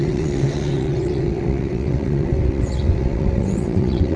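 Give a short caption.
2012 Ford F-250's gasoline engine idling with a steady hum, its pitch stepping slightly a few times.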